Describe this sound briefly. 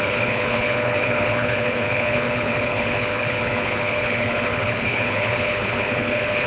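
Circular Knitic circular knitting machine running steadily, a continuous motor whir with a constant hum.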